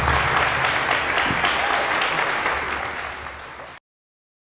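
Audience applauding: dense clapping that fades over the last second and then cuts off to silence about four seconds in.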